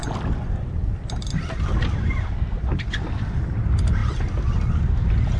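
Wind buffeting the microphone on a small boat at sea, with water against the hull and a few short knocks or clicks.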